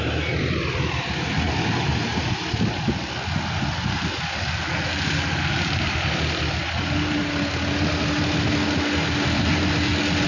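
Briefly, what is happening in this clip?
Sonalika DI-50 RX tractor's diesel engine running under load as it works through a flooded paddy field, with a steady droning tone over its running; it grows louder toward the latter half.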